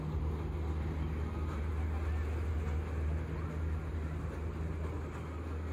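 Steady low rumble of fairground ride machinery, with faint crowd chatter above it.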